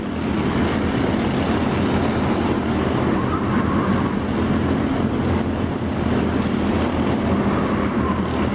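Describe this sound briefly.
Engines of scaled-down stock cars racing on a small indoor oval, running steadily.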